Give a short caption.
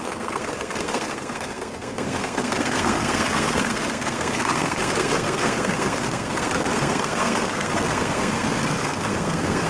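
A 1/6 scale radio-controlled Marder III tank running, its drive and tracks making a steady mechanical noise as it climbs a wooden plank ramp, fading as it moves away.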